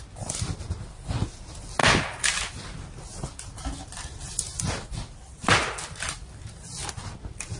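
Sticks and twigs snapping and crunching, with two loud sharp cracks, one about one and a half seconds in and one about five and a half seconds in, and smaller cracks between them.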